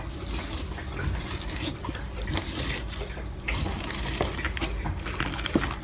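Chef's knife cutting between smoked beef plate ribs on a wooden cutting board: faint, scattered scrapes and light taps of the blade working through the meat.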